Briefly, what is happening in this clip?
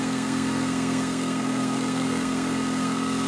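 Yamaha EF2800i inverter generator's small engine running steadily on gasoline vapor drawn through a hose from a jug, not on liquid fuel.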